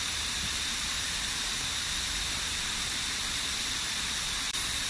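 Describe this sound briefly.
Small waterfall splashing down a rock face: a steady, even hiss of falling water that does not change.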